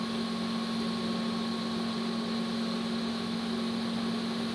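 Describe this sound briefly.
TIG welder running on a steel axle tube: a steady low hum, with a higher hiss over it while the arc burns.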